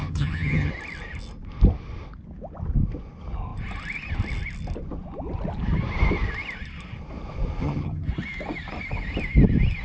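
Spinning reel squealing in short wavering bursts, five or so, while a hooked gilthead bream pulls against the rod, over wind buffeting the microphone.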